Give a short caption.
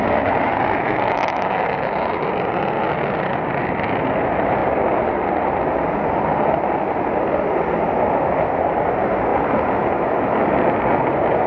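B-1B Lancer's four turbofan jet engines at takeoff power, heard from a distance: a loud, steady jet noise through the takeoff roll and climb-out.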